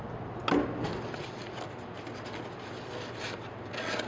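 A single sharp knock as a roll of gummed paper tape drops into the tape dispenser's hopper, followed by faint rustling and scraping of the paper tape being threaded into the feed.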